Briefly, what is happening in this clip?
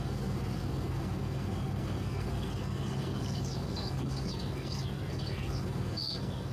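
A caged songbird chirping in many short, quick notes and sweeping whistles.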